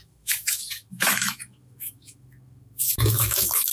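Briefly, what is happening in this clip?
Hands squeezing, pulling and pressing slime, giving irregular crackling clicks in uneven clusters with short pauses.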